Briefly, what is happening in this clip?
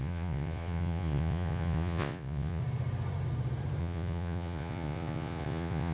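Freight train of coal hopper cars rolling past a road crossing, the wheels knocking irregularly over the rail joints.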